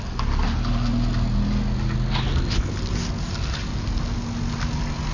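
A steady low motor hum, like an engine running nearby, with a few light clicks and rustles over it.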